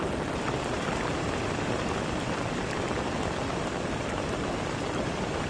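Heavy typhoon rain pouring down steadily, an even, dense hiss with no let-up.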